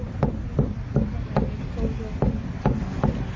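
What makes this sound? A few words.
cleaver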